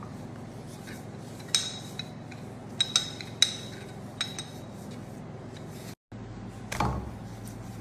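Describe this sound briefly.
Kitchen handling sounds over a steady low hum.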